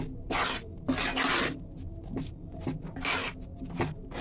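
Metal spatula scraping and stirring thick, oily red-chilli pickle masala around a pan, in a few irregular scraping strokes with squishy sounds from the paste.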